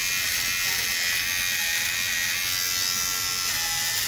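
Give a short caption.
Kemei electric shaver-trimmer running with a steady buzz as it is worked over chin and mustache stubble.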